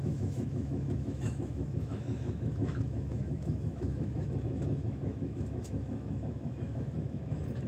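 LHB passenger coach running on rails, heard from inside the air-conditioned coach: a steady low rumble with a few faint clicks.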